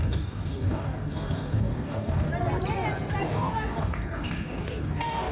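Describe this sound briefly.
A basketball being dribbled on a hardwood gym floor.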